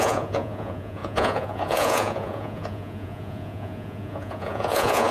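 Crank of an 1897 Payen P3A arithmometer, a stepped-drum mechanical calculator, turned three full turns. Each turn is a short clatter of gears and carry mechanism; the turns come near the start, about two seconds in and about five seconds in. Each turn adds the set number 432 once, multiplying it by 3 through repeated addition.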